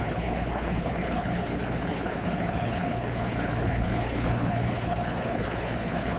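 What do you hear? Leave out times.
A steady mechanical drone with a constant mid-pitched tone over a low rumble, unchanging throughout.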